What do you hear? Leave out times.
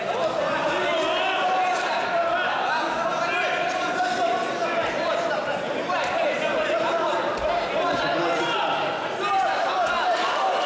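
Spectators in a hall shouting and cheering a fight, with clapping.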